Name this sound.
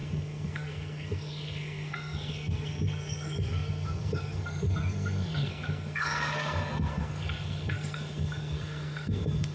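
wild turkey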